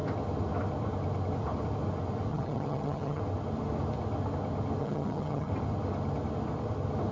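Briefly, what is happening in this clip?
Hoover Visiontech Infinity VTV581NC tumble dryer running a Rapid 40 drying programme with a bathmat inside: a steady hum from the motor and turning drum, with a few faint ticks.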